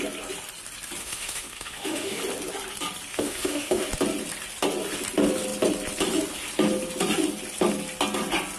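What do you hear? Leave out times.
Two eggs sizzling in hot oil in a metal wok while a metal spatula scrapes and knocks against the pan, breaking them up into scrambled egg.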